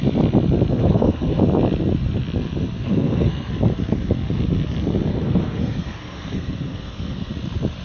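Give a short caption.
Wind buffeting the microphone in gusts, a loud low rumble rising and falling in waves.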